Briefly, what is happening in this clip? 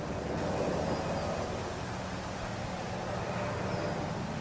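Steady outdoor background: an even hiss over a low, constant hum, with no distinct events.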